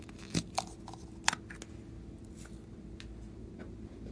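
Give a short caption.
Scattered clicks and taps of small plastic containers and slime toppings being handled, in small groups with gaps between, over a faint steady hum.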